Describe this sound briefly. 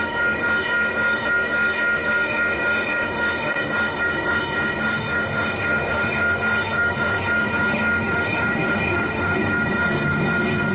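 A train approaching.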